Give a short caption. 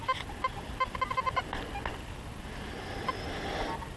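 Metal detector giving a quick run of short beeps, all at the same pitch, as it passes over a target. Two sharp knocks follow.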